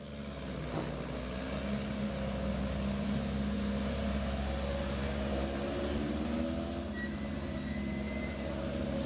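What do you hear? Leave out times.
Maserati Tipo 61 'Birdcage' four-cylinder racing engine idling steadily.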